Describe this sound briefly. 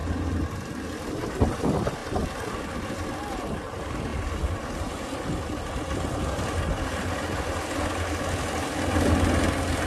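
Rice combine harvesters running as they cut standing rice: a steady engine and machinery hum with a strong low drone.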